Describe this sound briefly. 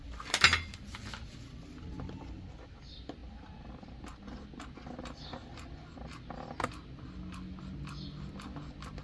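Handling noise from an aerosol can, a plastic bowl and a hot glue gun being worked by hand: scattered light clicks and scrapes.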